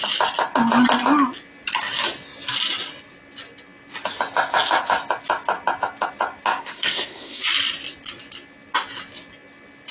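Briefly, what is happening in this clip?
Spoons scraping and clinking against plastic tubs while scooping up rice, in bursts of rapid scraping clicks with short pauses between.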